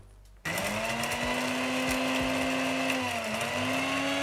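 Indian mixer grinder (mixie) switched on about half a second in, dry-grinding roasted split gram into powder in its stainless steel jar: a steady motor whine with the dry pieces ticking against the jar. The pitch dips briefly about three seconds in and then recovers.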